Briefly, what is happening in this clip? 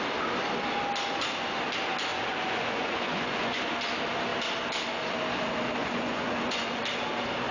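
Seoul Metropolitan Subway electric train running along the platform: a steady loud rolling noise with many sharp clicks from the wheels and several drawn-out whines that slide in pitch.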